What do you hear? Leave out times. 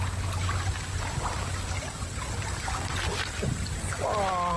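Low steady outdoor rumble with faint scattered ticks.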